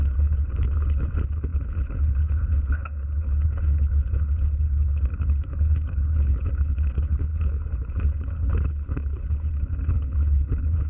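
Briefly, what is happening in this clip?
Wind buffeting a moving action camera's microphone in a steady low rumble, over the rolling noise and small rattles of a mountain bike on a gravel dirt track.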